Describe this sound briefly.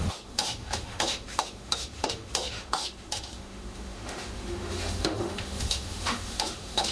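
Steel ladle clanking and scraping rapidly against a steel wok as fried rice is stir-fried.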